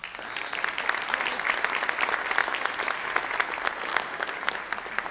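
Banquet audience applauding: many people clapping together, breaking out all at once and easing off near the end.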